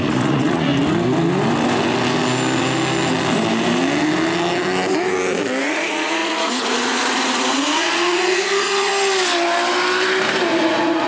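Drag truck's 1000 hp Toyota Supra straight-six revving up and down on the starting line, then launching, its pitch climbing steadily for a few seconds. The pitch drops sharply, like a gear change, about nine and a half seconds in, and the engine pulls on at a steadier note.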